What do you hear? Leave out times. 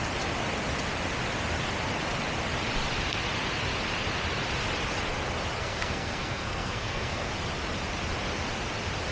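Steady rush of water pouring through a crumbling old dam and its channel, with a few light footsteps on dry leaf litter and one sharp knock late on.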